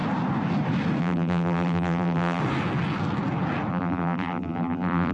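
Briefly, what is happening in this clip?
F-35 fighter jet engine noise, a steady deep rumble as the jet takes off and climbs away.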